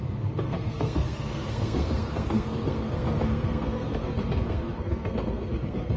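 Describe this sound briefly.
Yellow JR 115-series electric train passing, its wheels clattering over the rail joints.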